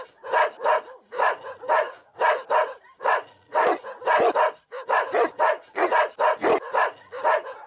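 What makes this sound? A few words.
dog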